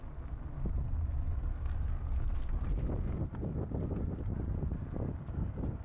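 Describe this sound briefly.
Wind buffeting the microphone of an action camera on a moving fatbike, a steady low rumble.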